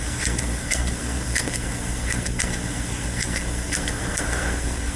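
Small fine-point scissors snipping the macrame-yarn body of a streamer fly, about ten faint, short cuts at an uneven pace.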